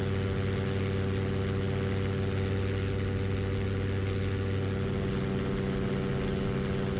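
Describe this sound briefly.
Paramotor engine and propeller running steadily in flight, a continuous even drone.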